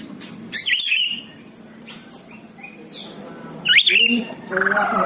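White-rumped shama singing: sharp rising whistled notes with clicks, about a second in and again near four seconds in, a falling whistle between them, and a lower chattering phrase at the end.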